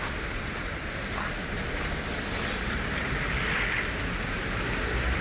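Steady rushing outdoor noise of wind on a handheld microphone and city traffic, with a low rumble growing stronger near the end.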